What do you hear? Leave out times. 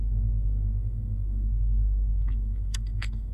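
A steady low rumbling drone.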